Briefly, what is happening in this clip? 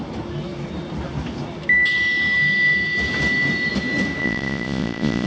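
Docklands Light Railway train standing at a station with its doors opening.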